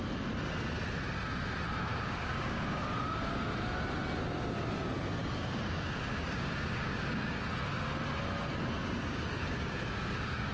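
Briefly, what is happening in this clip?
Yamaha YZF-R1M's inline-four engine running under way.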